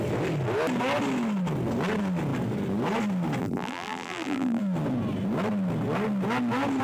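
Suzuki Hayabusa's inline-four engine revved again and again, about one blip a second, its pitch rising and falling each time, with the highest rev about three and a half seconds in. Near the end it holds a steadier, higher idle.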